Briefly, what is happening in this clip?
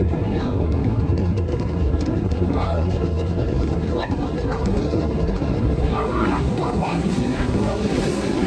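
Automatic car wash running over the car, heard from inside the cabin: a loud, steady rush of water spraying against the body and windows.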